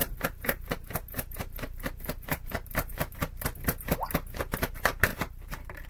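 Deck of tarot cards being shuffled in the hands: a steady run of quick card clicks, about six a second.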